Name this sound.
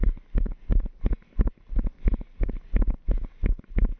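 footsteps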